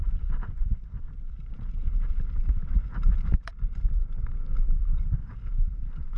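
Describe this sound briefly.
Wind rumbling on a rider-mounted camera's microphone during a mountain-bike descent of a dirt trail, with tyre noise and the rattle and knock of the bike over bumps.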